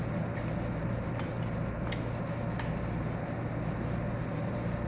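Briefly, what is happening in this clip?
Steady low hum of a running fan.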